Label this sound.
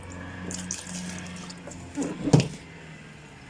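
pouring water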